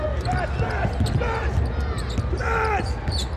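Basketball being dribbled on a hardwood court, a few irregular thumps over the low hum of a large arena, with short shouted voices among them.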